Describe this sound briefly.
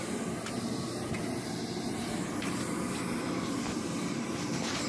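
A steady mechanical hum runs throughout, broken by a scattering of sharp knocks and clatters.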